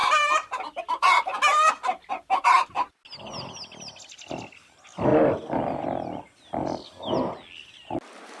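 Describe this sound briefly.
A string of different animal calls in short separate takes, one kind after another, bird calls among them.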